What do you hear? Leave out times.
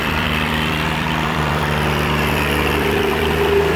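Tractor diesel engine running steadily, with no change in speed.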